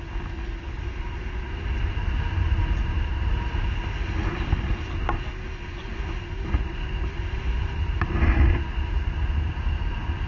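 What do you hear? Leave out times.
Wind buffeting the microphone of a pole-mounted action camera during paraglider flight: a steady low rumble.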